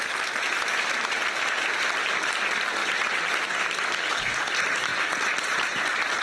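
Audience applauding: sustained, steady clapping from a roomful of people.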